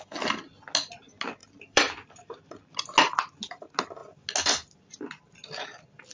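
Metal spoon clinking and scraping in a stainless steel bowl of thick red paste, a dozen or so irregular sharp clinks.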